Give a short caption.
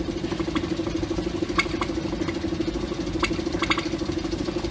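1950s diesel shunting locomotive idling with a steady drone and irregular pops from its engine, the 'poppity pop pop' sound.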